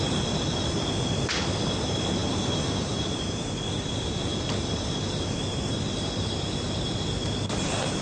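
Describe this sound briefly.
Steady chorus of crickets, a continuous high trilling.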